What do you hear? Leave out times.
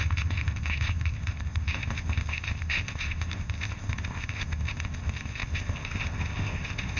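Polaris snowmobile being ridden, its engine and track running with a loud, steady drone, heard up close on the sled.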